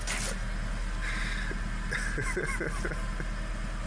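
Car idling with a steady low exhaust hum while soap solution sits in the tailpipe. There is a brief hiss near the start and a quick run of short sputters a little past halfway.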